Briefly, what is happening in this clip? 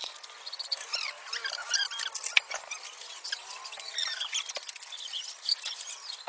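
An aluminium sliding-door frame and its glass pane being handled: a few sharp clicks and taps amid many short, high squeaks and chirps.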